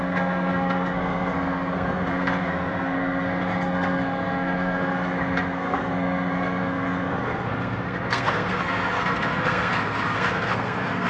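A motor running steadily with a low hum and faint ticking. About eight seconds in, a hiss rises over it and holds.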